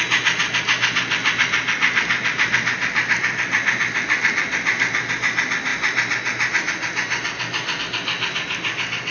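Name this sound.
model train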